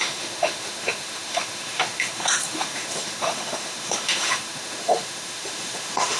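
Close-miked eating mouth sounds: small, irregular clicks and smacks of chewing. In the second half a plastic cola bottle is raised and drunk from, with a sharp click near the end.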